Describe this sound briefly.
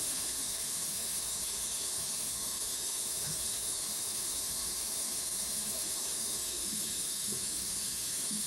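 Kitchen faucet running steadily into a stainless steel sink as greasy hands are rinsed under it.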